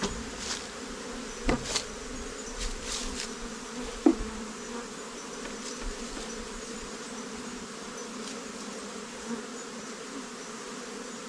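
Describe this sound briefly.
A swarm of flying insects buzzing steadily, with a few sharp knocks scattered through.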